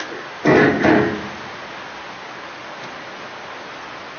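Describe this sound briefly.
Handling noise on a handheld microphone as it is lowered and set down: a small click.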